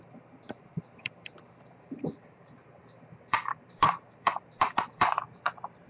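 Sharp clicks and taps of small metal tools and parts being handled during repair of a vintage Rolex 6694 watch. A few single clicks come first, then a quick run of about eight louder clicks between about three and a half and five and a half seconds in.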